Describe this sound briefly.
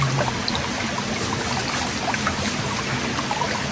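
Shallow forest stream running and trickling over rocks: a steady rush of water.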